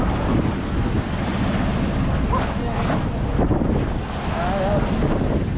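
Strong wind buffeting the microphone over sea waves, a steady rumbling rush.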